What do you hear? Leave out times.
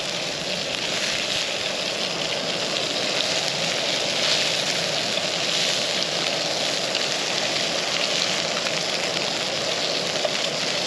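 Food sizzling and crackling steadily in a frying pan.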